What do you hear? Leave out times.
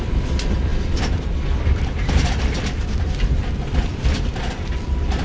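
Inside a moving bus: a steady, heavy low rumble of engine and road, with scattered rattles and knocks from the cabin and a faint, steady high whine.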